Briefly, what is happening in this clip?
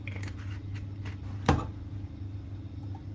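Frying pan being moved and tilted on a glass-ceramic cooktop to swirl hot olive oil, knocking against the hob in a few sharp clicks.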